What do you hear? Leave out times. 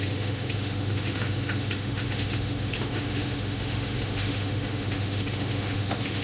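Chicken pieces frying in a pan of garlic-lemon butter sauce: a steady sizzle and bubble made of many small crackling pops, over a low steady hum.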